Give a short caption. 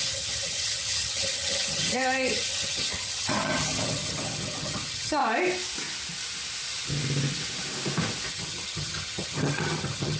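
Red deer sausages sizzling steadily in a frying pan. A few sharp knocks of a utensil against the pan come through.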